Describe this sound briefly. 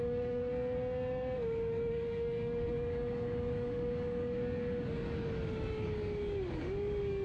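Middleweight supersport motorcycle engine heard onboard at racing speed: the revs climb steadily.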